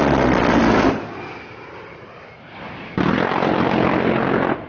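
Two bursts from an A-10 Warthog's GAU-8 Avenger seven-barrel 30 mm rotary cannon. The first lasts about a second and the second, about three seconds in, lasts about a second and a half. Each is a loud, low buzz that starts and stops abruptly, with quieter jet noise between them.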